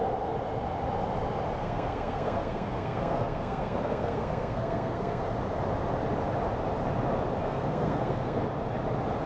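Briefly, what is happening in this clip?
Taipei Metro C381 train running underground, heard from inside the car.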